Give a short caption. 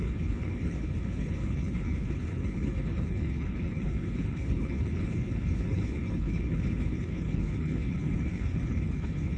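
Jet airliner cabin noise while descending to land: a steady low rumble of engines and rushing air, with faint steady tones humming above it.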